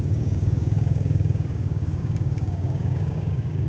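Motorbike engine idling steadily close by, a low, even rumble.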